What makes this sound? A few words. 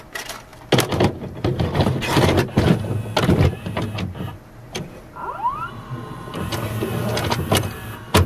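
sound effect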